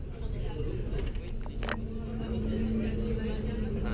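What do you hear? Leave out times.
Cabin of an airport apron shuttle bus under way: a loud, steady low engine and road rumble, with passengers talking in the background.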